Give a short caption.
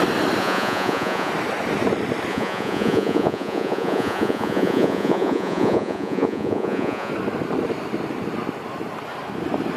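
Ocean waves breaking and washing in as shorebreak, a continuous rushing surf noise that swells and eases, with wind buffeting the microphone.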